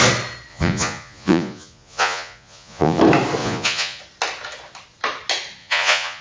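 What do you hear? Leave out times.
Handling noises from the chainsaw, its parts and packaging.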